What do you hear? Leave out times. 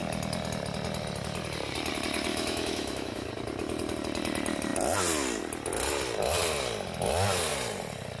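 Stihl two-stroke chainsaw cutting into an oil palm trunk, its engine note sagging and recovering as the chain bites and eases.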